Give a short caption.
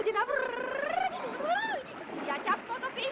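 Several voices shrieking, squealing and laughing in play.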